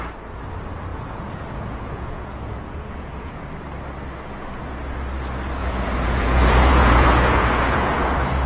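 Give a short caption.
City street traffic: several cars passing one after another over a steady low rumble, each swelling and fading.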